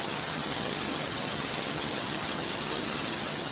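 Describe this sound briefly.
Waterfall rushing in a steady, loud wash of white water, fed by snowmelt.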